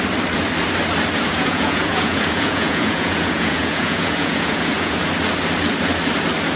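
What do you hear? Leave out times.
A plastic film pre-washer machine running steadily: a low motor hum under a constant rush of churning water.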